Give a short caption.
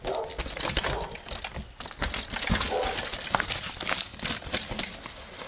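Mountain bike and tyres clattering and crunching over wooden trail features, log steps and gravel.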